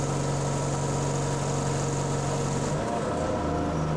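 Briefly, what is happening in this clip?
Diesel bus engine idling steadily while the bus stands at a stop, heard from inside the passenger saloon as a low, even hum.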